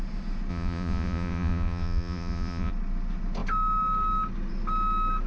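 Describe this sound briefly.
JCB 3CX backhoe loader's diesel engine running steadily while working soil.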